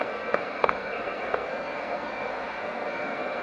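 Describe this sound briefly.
Piranha PVC-4004 12-volt handheld car vacuum cleaner running steadily with a high whine, its nozzle pressed into the floor carpet, sucking up caked dust and grit with a few small clicks.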